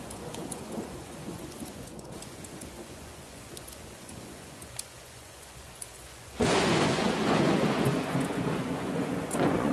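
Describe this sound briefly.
Steady heavy rain with rolling thunder.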